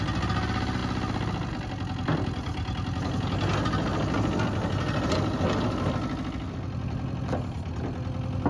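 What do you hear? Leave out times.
Engine of a KL Truck feed truck running steadily, with a few sharp metallic knocks.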